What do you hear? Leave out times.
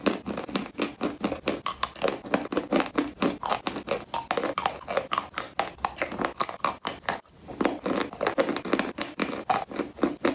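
Close-miked crunching and chewing of a block of pressed chalk.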